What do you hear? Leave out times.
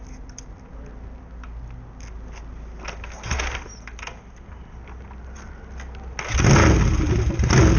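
Freshly built Yamaha XS1 parallel-twin engine, with a 750 big bore kit, rephased to 277 degrees and running short cutoff exhaust pipes, being started on a test stand: a few knocks.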